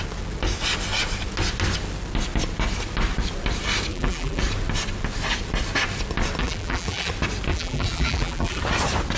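Chalk writing on a chalkboard: a faint, irregular run of short taps and scratches as letters and symbols are written.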